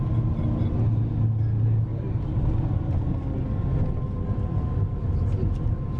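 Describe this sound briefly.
Steady low rumble of engine and road noise heard from inside a moving tour bus while it drives along.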